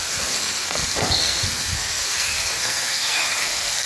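Outdoor ambient noise with a steady hiss and a few short, faint bird chirps; a cluster of soft low thumps a second or so in.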